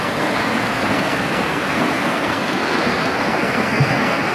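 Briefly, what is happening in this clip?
Muddy, fast-flowing river water rushing steadily past the bank.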